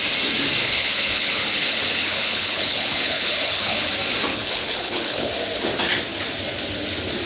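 Vegetables sizzling steadily in a kadhai on a gas stove, with a few short knocks of kitchen utensils about four and a half to five and a half seconds in.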